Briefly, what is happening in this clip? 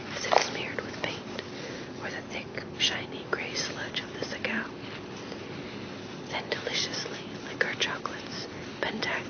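Whispered reading aloud, full of sharp hissing 's' sounds, over a faint steady hum.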